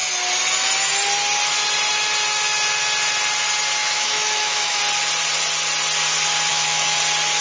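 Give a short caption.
CNC router spindle running at speed while its bit cuts a pass through cedar fence board: a steady high whine over a rushing cutting noise.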